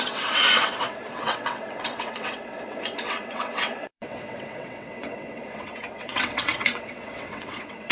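Steel axle rod being slid through a pressed-steel toy truck frame: a sharp metal click, a short scrape, then light clicks and taps. More small clicks come about six seconds in as the wheels are handled.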